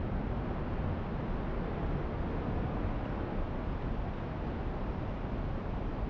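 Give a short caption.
Steady, even rushing noise, heaviest in the low end, with no breaks or changes.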